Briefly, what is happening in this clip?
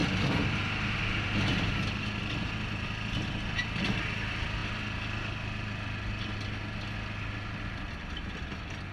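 Golf cart driving along, its motor running steadily under a low hum, with scattered rattles and knocks as it rolls over the paving.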